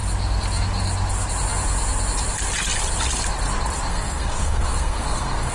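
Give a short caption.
Insects trilling steadily at a high pitch.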